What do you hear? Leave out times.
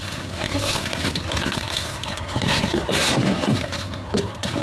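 Tough, papery bamboo-shoot sheaths being torn off and handled, making irregular crackling and tearing sounds with sharp snaps.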